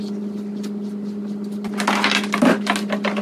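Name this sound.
kitchen handling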